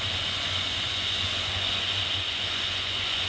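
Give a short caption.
Steady rush of airflow past a camera mounted on the tail of a PIK-20 sailplane in gliding flight. A constant high whistle sits over a low rumble, unchanging throughout.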